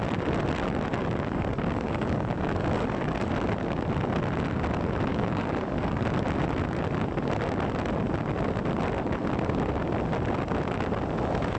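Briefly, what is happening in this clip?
Sea waves washing onto a beach, with strong wind buffeting the microphone.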